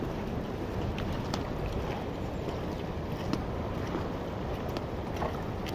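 A steady rushing noise, with a few sharp clicks of goat hooves on the stony path scattered through it.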